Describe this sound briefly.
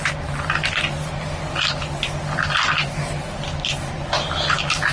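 Hands rubbing and pressing a sheet of paper down onto a gel printing plate to pull a print, making scattered short paper rustles and crinkles.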